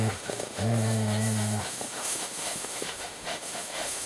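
A dog growling in two long, low, steady growls during a tug-of-war over a stick with another dog; the second growl ends a little under two seconds in.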